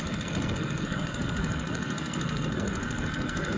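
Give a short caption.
Two-wheel walking tractor's single-cylinder diesel engine running hard, hauling a loaded rice trailer through deep mud.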